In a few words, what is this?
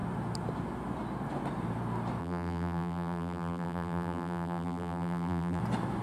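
diesel train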